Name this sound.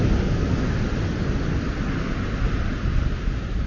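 ocean surf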